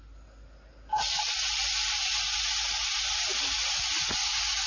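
Chopped onion tipped into hot oil in a stainless steel frying pan, starting to sizzle suddenly about a second in and then frying with a steady hiss.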